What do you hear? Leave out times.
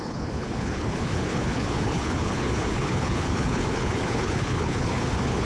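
Fast river water rushing and foaming over rocks in a rapid.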